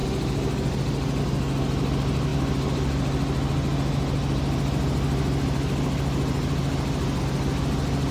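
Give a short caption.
Helicopter in level flight heard from inside the cabin: a loud, steady rotor and engine sound with a strong low hum and its overtones, unchanging throughout.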